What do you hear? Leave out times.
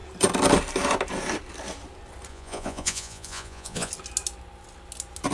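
Thick frost buildup inside a freezer being scraped and dug out with a spoon and fingers, crunching and scraping in irregular bursts with short quieter pauses.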